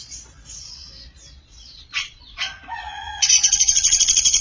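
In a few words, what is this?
woodpecker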